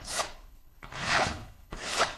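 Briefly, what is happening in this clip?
A hand painting tool dragged across a wet-painted wall in repeated strokes.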